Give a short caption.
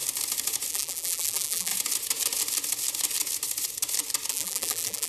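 Wide paintbrush beaten rapidly against a wooden easel leg to shake out the thinner.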